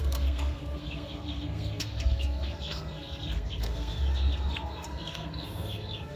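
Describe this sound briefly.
Chickens clucking, with many quick high chirps throughout and a low rumble underneath.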